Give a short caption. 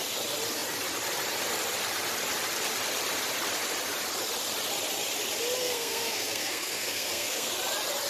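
A small waterfall and stream cascading over granite boulders into a pool: a steady rush of falling water.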